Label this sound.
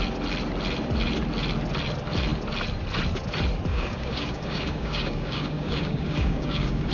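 fishing reel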